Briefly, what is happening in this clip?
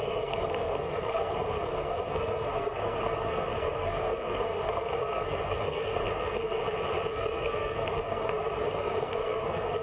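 Steady wind rush and road noise on the microphone of a camera mounted on a road bike riding at speed.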